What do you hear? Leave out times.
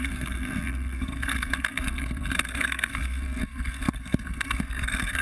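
Mountain bike rolling over a dirt forest trail, heard through a handlebar-mounted camera: a loud, steady rumble of knobby tyres on dirt and roots, with continual small rattles and knocks from the bike and the mount.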